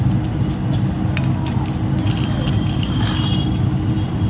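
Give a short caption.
Pistachios being shelled by hand: scattered small cracks of shell and light clicks and clinks of nuts and shells on a ceramic plate.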